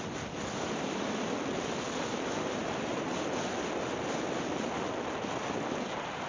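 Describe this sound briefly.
Wind rushing over the camera's microphones and skis sliding on packed snow during a downhill ski run, a steady loud rush.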